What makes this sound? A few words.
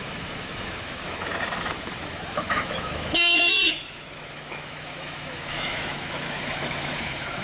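car horn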